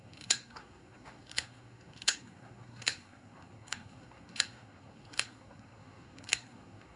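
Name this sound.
scissors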